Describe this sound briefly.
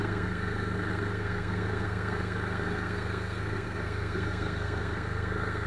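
Steady low engine hum of a vehicle driving slowly, heard from inside its cab.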